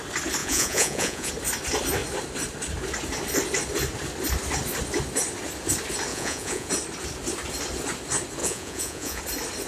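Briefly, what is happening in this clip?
R62A subway train running along a steel elevated structure: a steady rumble with many irregular clicks and clatters from the wheels on the rails.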